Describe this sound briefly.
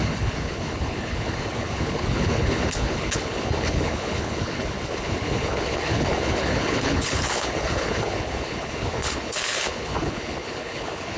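Stick welder's arc on a rusted exhaust muffler pipe, being struck and run in short spurts to weld on a steel patch.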